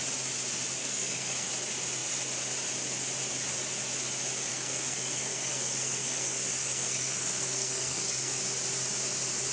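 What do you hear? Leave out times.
Five-fan gravity separator running: the steady hum of its fans and drive with an even rushing noise, unchanging throughout.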